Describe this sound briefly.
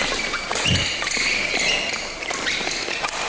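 A badminton doubles rally: sharp racket strikes on the shuttlecock and short high squeaks of court shoes, over a steady hall crowd murmur.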